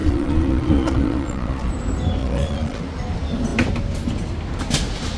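Edison Motors Smart 093 electric city bus at close range: a low steady rumble, with a hum that stops about a second in. A couple of sharp knocks come about three and a half and four and a half seconds in.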